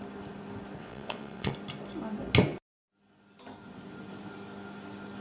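A few clinks and knocks of a utensil and bowl against a glass mixing bowl as batter is mixed and flour is added, the loudest about two and a half seconds in, over a steady low hum. The sound cuts out completely for about a second just after the loudest knock.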